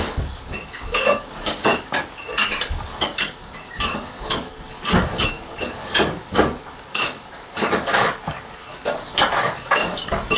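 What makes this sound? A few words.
cutlery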